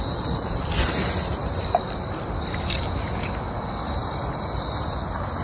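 Insects chirring steadily in a high-pitched chorus, over a low background rumble, with a few faint clicks.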